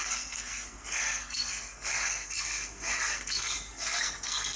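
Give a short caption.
Pedal-powered hacksaw machine cutting a metal bar held in a vise.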